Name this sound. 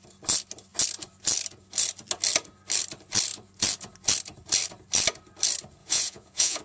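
ratchet wrench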